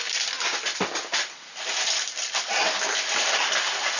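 Clear plastic bags crinkling and hard plastic kit parts knocking as they are handled, with two sharp clicks, one at the start and one about a second in.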